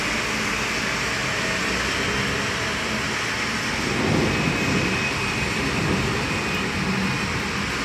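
Steady hiss of heavy rain and car traffic on a wet road, with a low rumble swelling about four seconds in.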